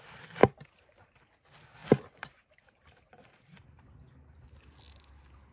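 A large knife slicing through firm fresh porcini mushrooms and striking a wooden cutting board. There are two cuts, about a second and a half apart, each a short rasp through the mushroom ending in a sharp knock on the board. A faint low steady rumble follows in the second half.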